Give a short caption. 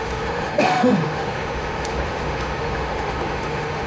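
Diced pork simmering in a little water and oil in a nonstick wok, a steady bubbling hiss, the water added to stop the pork popping in the oil.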